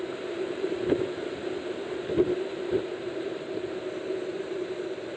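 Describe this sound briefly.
Steady engine drone and road noise from a vehicle cruising on a highway, heard from inside the cabin, with a few light knocks scattered through it.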